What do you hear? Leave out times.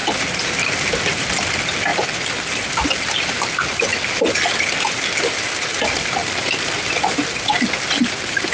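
Light rain: scattered raindrops tapping and dripping at irregular intervals over a faint steady hiss.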